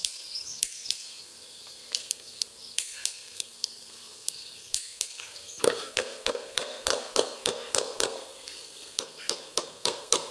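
Mallet tapping a new crankshaft pressure plate into place on the nose of a Citroën U23 engine's crankshaft: sharp knocks with a short ring. They come singly and in pairs at first, then about halfway through become a quick steady run of about three knocks a second.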